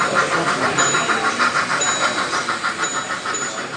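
Model railway train running on a layout: a fast, even rhythmic chatter, with a short high tone repeating about once a second.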